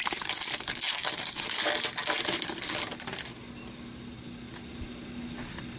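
Foil wrapper of an Upper Deck hockey card pack crinkling and crackling as the pack is opened and the cards are pulled out. It stops about three and a half seconds in, leaving only faint soft ticks of the cards being handled.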